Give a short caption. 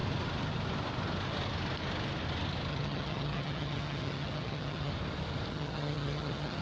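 Mist-cannon disinfection sprayer running over steady street noise.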